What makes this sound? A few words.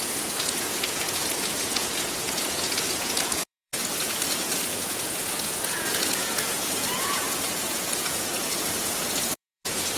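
rain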